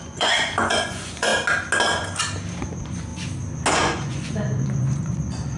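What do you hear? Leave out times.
Steel spoon scraping and knocking against a stainless-steel bowl while cooked fenugreek-leaf curry is spooned out onto flour.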